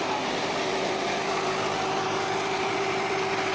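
Swaraj 744 XT tractor's diesel engine held steadily at high revs under heavy load, its rear tyre spinning on the road.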